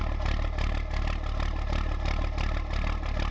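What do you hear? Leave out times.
John Deere 4430's six-cylinder turbo diesel idling steadily, warmed up and running smoothly, heard close to the exhaust stack as an even beat of exhaust pulses over a deep steady note.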